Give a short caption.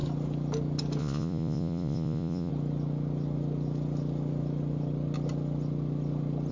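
A running motor's steady low hum, unchanging throughout, with a few light metallic clicks and knocks from hands working a metal pipe fitting.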